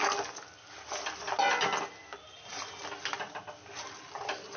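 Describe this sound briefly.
Crisp fried goja sticks tipped into a pan of sugar syrup and tossed with a silicone spatula.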